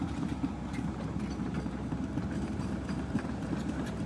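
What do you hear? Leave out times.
Compact excavator's diesel engine running steadily while the bucket works loose dirt and gravel, with scattered knocks and scrapes over the engine.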